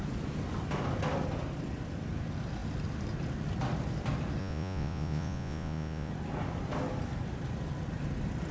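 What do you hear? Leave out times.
A large engine running with a steady low rumble.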